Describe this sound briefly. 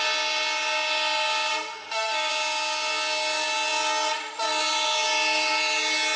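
Indian Railways Alco diesel locomotive sounding its multi-tone horn in long, nearly unbroken blasts.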